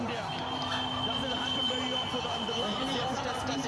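Stadium crowd cheering and shouting, with many voices blending together. A long steady high tone is held for about three seconds through the middle of it.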